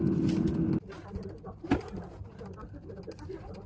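Air fryer fan motor running with a steady hum that cuts off abruptly about a second in, followed by faint clicks and handling noise.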